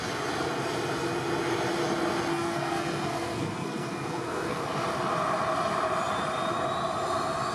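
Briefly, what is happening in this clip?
Twin jet engines of an Airbus A320 running at taxi power close by: a steady high whine over a rushing rumble.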